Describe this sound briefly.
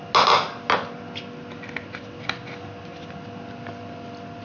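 A metal spoon clinking and scraping against a bowl in irregular knocks while diced raw chicken is mixed with soy sauce and spices for a marinade, over a steady hum.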